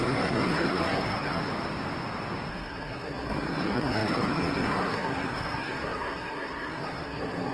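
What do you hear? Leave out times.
Ocean surf: small waves breaking and washing in.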